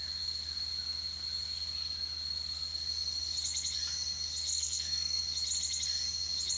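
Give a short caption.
A cicada chorus keeps up a steady, high-pitched whine.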